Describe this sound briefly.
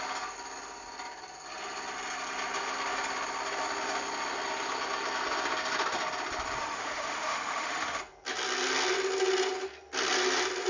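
Wood lathe spinning a wooden blank while a TurnMaster tool's tungsten carbide square cutter cuts it down to round, making a continuous scraping cut as shavings come off.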